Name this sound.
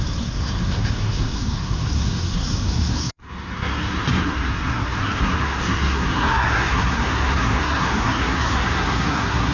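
bicycle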